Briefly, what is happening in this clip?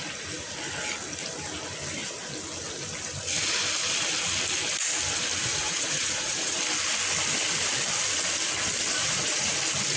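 Spoonfuls of banana and wheat-flour batter frying in hot oil in a pan.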